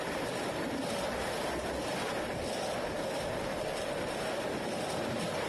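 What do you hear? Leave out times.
Container freight train's loaded flat wagons rolling past close by: a loud, steady noise of wheels on rail.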